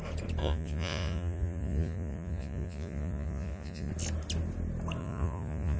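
Hummingbirds' wings humming steadily while they hover close in front of the feeder.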